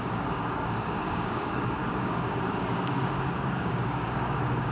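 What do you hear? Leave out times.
Road traffic through a busy city intersection: a steady mix of car and bus engines and tyre noise, with no single vehicle standing out.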